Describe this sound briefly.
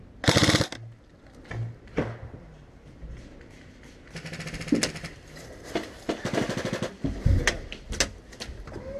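Airsoft electric rifles firing on full auto.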